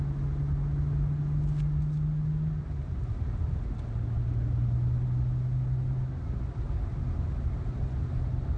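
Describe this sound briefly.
2010 BMW 3 Series engine heard from inside the cabin on track.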